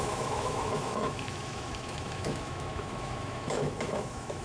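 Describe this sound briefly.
Water squirted into a hot oiled frying pan of Brussels sprouts, hissing and sizzling as it boils off to steam-cook them.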